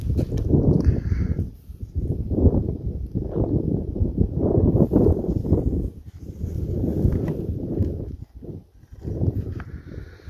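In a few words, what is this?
wind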